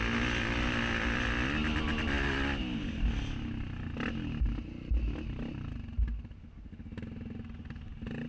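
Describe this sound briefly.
Dirt bike engine revving up and down under load as it climbs a trail.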